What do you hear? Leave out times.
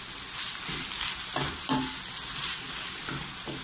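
Grated carrot, onion and leek sizzling as they are stir-fried in a wok, with a wooden spoon knocking and scraping against the pan at irregular moments.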